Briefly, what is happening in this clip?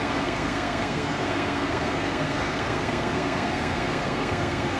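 Steady mechanical hum and hiss with a few faint steady tones running under it, even in level throughout.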